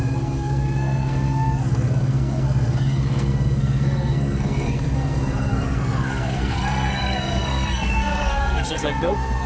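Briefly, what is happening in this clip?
A boat's engine running steadily under distant shouting and voices from people on the water.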